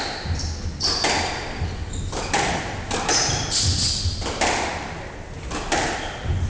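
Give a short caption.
Squash rally.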